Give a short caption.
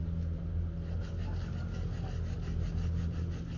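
Hand pruning saw cutting through a green apple branch in quick, even back-and-forth strokes, over a steady low hum.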